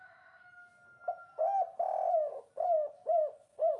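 Spotted dove (derkuku) cooing: a faint held note, then from about a second in a loud run of arching coo notes, one of them longer, ending in three short, evenly spaced 'kuk' notes, the call type hobbyists call kuk 3.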